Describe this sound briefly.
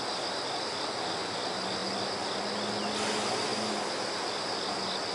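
Insects chirping in a steady chorus of rapid, even pulses.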